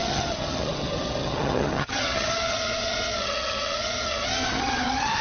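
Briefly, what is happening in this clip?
Brushless motors and propellers of an FPV racing quadcopter (Armattan F1-4B frame, Cobra 2204 2300kv motors, Dalprop 4-inch tri-blade props) whining as heard from its onboard camera, the pitch rising and falling with the throttle.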